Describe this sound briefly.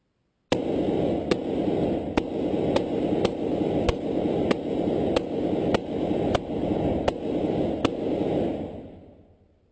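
Gunshots striking a car's bullet-resistant windshield, heard from inside the cabin.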